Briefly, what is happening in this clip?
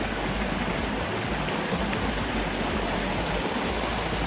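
Creek water pouring through a narrow sandstone chute into a pool, a small cascade making a steady rushing sound.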